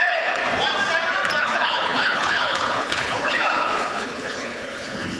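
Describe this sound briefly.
Voices and chatter in a gymnasium during a free throw, with a few basketball bounces on the hardwood floor as the shooter dribbles before shooting.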